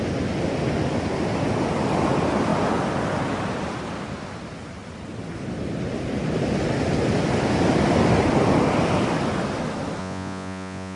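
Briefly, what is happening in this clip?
Ocean surf.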